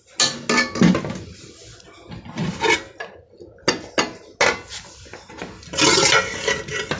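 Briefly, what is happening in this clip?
Metal spoon clinking and scraping against metal cooking pots in irregular bursts, as curry is stirred and scooped.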